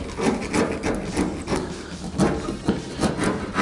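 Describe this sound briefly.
Flat-blade screwdriver scraping bubbled paint and rust scale off the steel side of a truck bed at the wheel arch, in short, irregular strokes.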